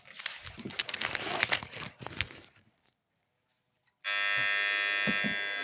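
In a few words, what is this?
fish shocker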